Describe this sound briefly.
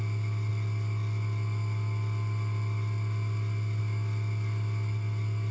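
CNC vertical milling machine running, its spindle driving a small tool that engraves into the top of a metal part: a loud, unbroken low hum with a steady high whine over it.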